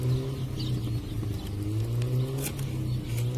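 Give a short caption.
Kitchen knife chopping fresh herbs on a wooden cutting board: quick, irregular taps.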